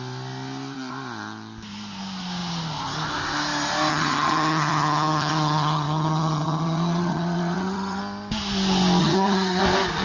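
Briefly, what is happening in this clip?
Race car engines revving hard, the pitch climbing and dropping again and again through gear changes and lifts off the throttle, the sound swelling and fading as cars come closer and pull away.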